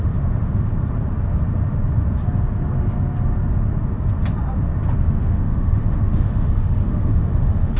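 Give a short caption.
Passenger coach of a moving train heard from inside: a steady low rumble of wheels running on the rails.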